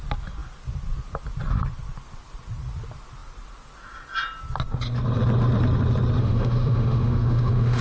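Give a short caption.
A few light knocks and clicks as steel plate pieces are handled.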